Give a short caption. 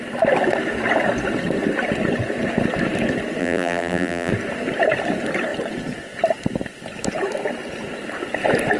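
Underwater sound recorded by a YI 4K action camera in its waterproof housing: a steady gurgling wash of moving water with many small clicks and knocks scattered through it.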